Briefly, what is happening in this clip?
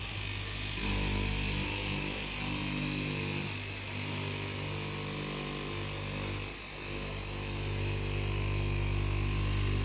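Straight-knife cloth cutting machine running, its electric motor humming steadily as the vertical reciprocating blade cuts through a stack of denim layers.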